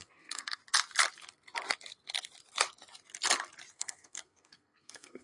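Foil wrapper of an Upper Deck hockey card pack being torn open and crinkled by hand: a dense run of irregular crackles and rips, thinning to a few faint ticks near the end.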